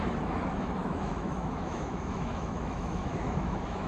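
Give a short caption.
Steady running noise of a Saint Petersburg metro train, heard from inside the moving carriage: a loud, even rumble and rush with a faint high whine running through it.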